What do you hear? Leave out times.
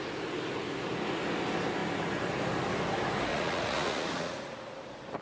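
Class 57 diesel-electric locomotive running through the station at speed: a rush of engine and wheel-on-rail noise that builds as it comes near and fades as it goes.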